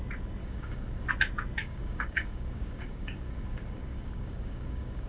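Computer mouse button clicks, a quick cluster of short clicks about a second in, with a few scattered ones before and after, over a low steady hum.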